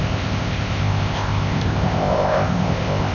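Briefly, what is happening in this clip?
A steady low engine hum that runs without change.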